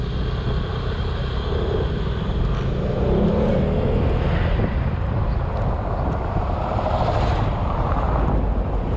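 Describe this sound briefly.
Yamaha XMAX scooter's single-cylinder engine running on the move, its pitch rising and falling several times with throttle and speed, over a heavy rumble of wind on the microphone.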